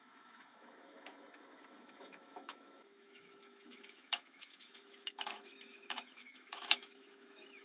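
Small metal C-clamps being unscrewed and taken off glued teak pieces: scattered sharp metallic clicks and clacks of metal against wood and tile, loudest about six and a half seconds in, over a faint low hum.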